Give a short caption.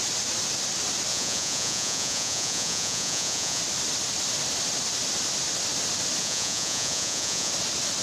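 Steady rushing of muddy landslide runoff and a waterfall pouring down a rocky slope, swollen by heavy rain.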